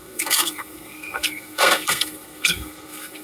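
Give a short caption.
A few short spritzes from a hand spray bottle of water.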